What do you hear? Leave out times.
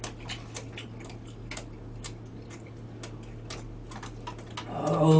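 Metal spoons and chopsticks clicking against ceramic bowls and plates as people eat.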